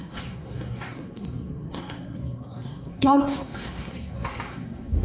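A person chewing a mouthful of taco salad with tortilla chips, with faint crunchy crackles throughout.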